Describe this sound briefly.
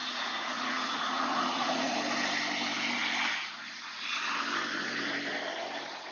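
A passing engine.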